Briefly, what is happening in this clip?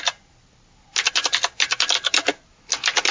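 Computer keyboard typing in rapid runs of keystrokes, broken by brief pauses.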